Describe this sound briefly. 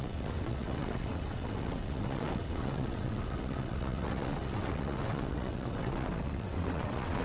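Loud, steady wind rush and road noise from riding a motorcycle, with the engine running underneath.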